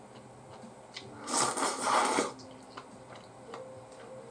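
A mouthful of udon noodles slurped for about a second near the middle, with small clicks of chewing and chopsticks before and after.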